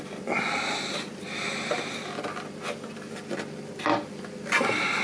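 Handling of a plastic model tank hull at a workbench, with soft breaths and a sharp plastic click a little past three and a half seconds in, followed by a lighter knock and a short rustle.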